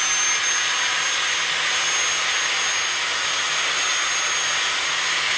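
Electric angle grinder running steadily at full speed: a high, even whine with a thin whistling tone above it. The pitch of that tone sags a little near the end.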